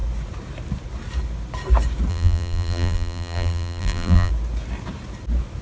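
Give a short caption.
A spatula stirring dry flour in a glass mixing bowl: soft scraping with dull low bumps against the bowl.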